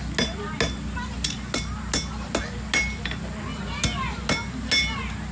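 Blacksmith's hand hammer forging iron held in tongs on an anvil: about a dozen sharp blows in an uneven rhythm, each with a brief metallic ring, with a pause of about a second in the middle.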